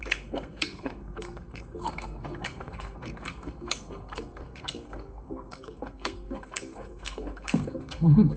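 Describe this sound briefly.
Close-miked eating: irregular wet clicks, smacks and squelches as fingers pull enoki mushrooms from a saucy tray and the mouth bites and chews them.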